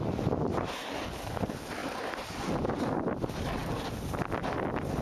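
Wind buffeting the camera's microphone: a loud, steady rush with small flutters while the camera is carried down a snowy slope.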